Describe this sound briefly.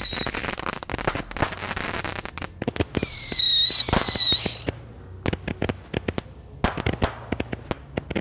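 Corpse Cannon and Brain Buster barrage candles firing shot after shot: a run of sharp pops.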